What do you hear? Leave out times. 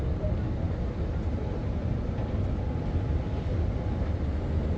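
Escalator running under a rider: a steady low rumble of the moving steps and drive, with a faint steady whine over it.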